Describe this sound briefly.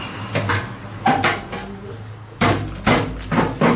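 Repair clatter on a scooter: about ten sharp, irregular knocks and clacks as its plastic body panels and metal parts are handled and bumped together.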